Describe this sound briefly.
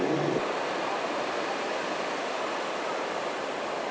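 Outboard motors of inflatable rescue boats revving in the surf, rising in pitch a couple of times, over steady surf noise.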